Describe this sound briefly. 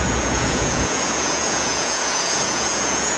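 Caterpillar 3456 diesel of a CAT 385 long-front demolition excavator running steadily under a constant rushing noise.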